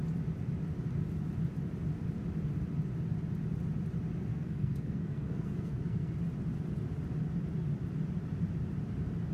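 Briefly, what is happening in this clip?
Steady low roar inside a jet airliner's cabin in cruise flight: the engines and the rush of air along the fuselage, heard from a window seat.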